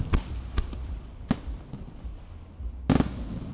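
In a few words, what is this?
fireworks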